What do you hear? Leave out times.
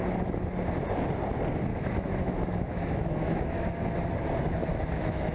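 Arctic Cat Jag 440 snowmobile's two-stroke twin engine running at a steady pitch.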